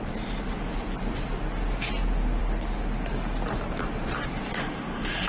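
Hands handling a cardboard keyboard box and its black foam sheet: light rustling, rubbing and small taps of cardboard and foam, with a louder rustle near the end.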